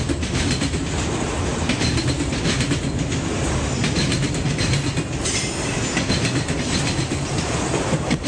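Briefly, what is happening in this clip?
Freight train of enclosed autorack cars rolling past close by: a steady rumble of wheels on rail, with frequent clicks and clatter as the wheels cross rail joints.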